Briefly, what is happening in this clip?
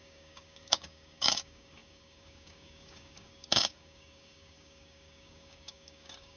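MIG welder arcing on the steel floor pan of a car.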